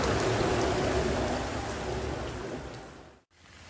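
Steady rain falling on the pool water and patio: an even hiss that fades and cuts out about three seconds in.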